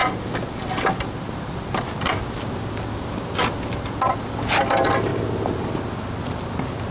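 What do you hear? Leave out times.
Wooden rafter boards being set down and shifted on a concrete slab: a scattering of wooden knocks and clatters.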